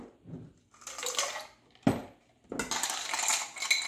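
Ice cubes clattering as they are scooped from a bowl with a plastic measuring cup and tipped into a plastic blender cup. They come in several rattling bursts, with sharp knocks at the start and about two seconds in.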